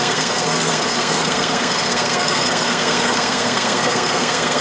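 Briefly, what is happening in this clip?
12-inch Atlas/Craftsman lathe running steadily at a constant drone, its boring bar cutting an internal taper into aluminum stock held in a 3-jaw chuck.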